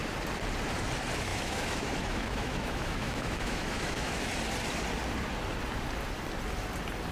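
Cars passing on a rain-soaked street, their tyres hissing through the water on the road, in two swells that rise and fade about a second in and about four seconds in, over steady rain.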